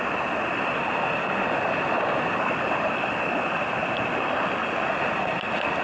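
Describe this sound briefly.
Steady rush of river water and a passing laden inland motor barge.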